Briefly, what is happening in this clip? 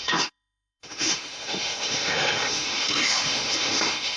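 Chili paste frying with a steady sizzle in a wok over a wood fire while a metal spoon stirs and scrapes against the pan, with light clinks.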